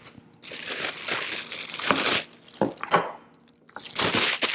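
Plastic packaging crinkling as it is handled, in two stretches, with a couple of short knocks between them as hard plastic stove feet are set down on a board.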